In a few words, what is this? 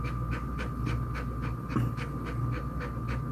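dog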